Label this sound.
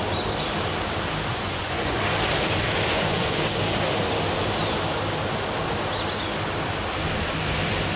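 ocean waves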